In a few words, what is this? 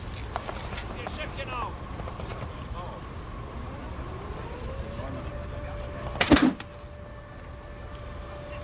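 car engine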